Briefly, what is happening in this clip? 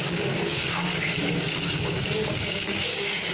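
Eggplant pieces sizzling steadily in hot frying oil in a kadai, as a spatula stirs them and lifts them out to drain.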